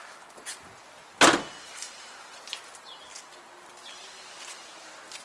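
Ford Transit cab door slammed shut once, about a second in, followed by light footsteps on paving.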